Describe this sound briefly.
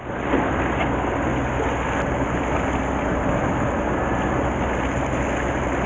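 Steady rumble of a fishing boat's engine with wind on the microphone and sea water washing along the hull.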